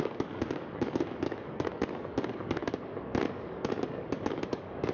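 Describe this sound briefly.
Aerial fireworks going off in rapid volleys of bangs and pops.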